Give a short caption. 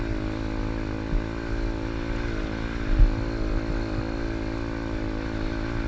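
Yamaha enduro motorcycle engine running under constantly changing throttle on a climb, its pitch rising and falling.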